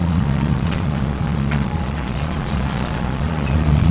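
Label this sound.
traffic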